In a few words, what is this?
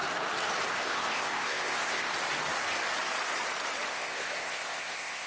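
audience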